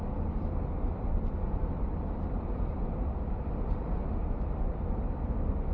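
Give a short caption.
Steady in-cab running noise of a Scania S650 V8 truck cruising on the motorway: an even engine and road rumble, low and unbroken.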